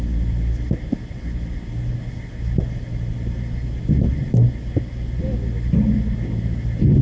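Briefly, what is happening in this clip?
Steady low wind rumble on the microphone, broken by a scattered handful of short sharp knocks.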